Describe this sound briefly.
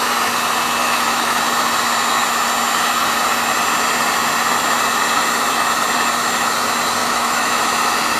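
Heat gun blowing hot air steadily: an even rush of air with a constant low hum from its fan motor.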